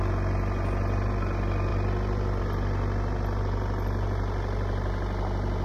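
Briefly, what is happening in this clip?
Telehandler's diesel engine running steadily.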